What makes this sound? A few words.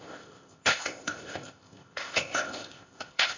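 pot stirring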